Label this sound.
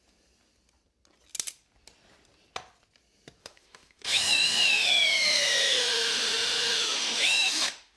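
drill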